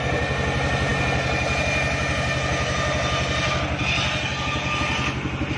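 Engine of a wood sawmill machine idling with a steady rapid chugging, with a faint whine over it.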